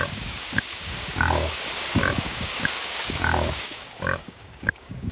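A pig grunting repeatedly: about eight short, low grunts, one every second or less, fading near the end.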